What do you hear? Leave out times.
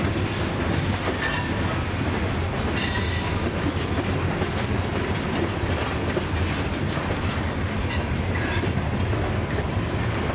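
Freight train of covered hopper cars rolling past at steady speed, its wheels clattering over the rail.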